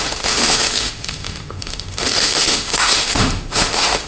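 Clear plastic packaging sleeves of stacked phone cases crinkling and rustling as hands shuffle through the pile, with a few sharper clicks in among the rustle.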